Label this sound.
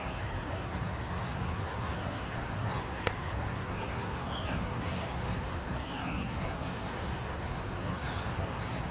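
golf putt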